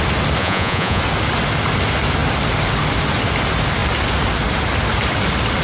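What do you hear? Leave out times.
Steady rain falling: an even hiss with faint, scattered drop ticks that holds unbroken throughout.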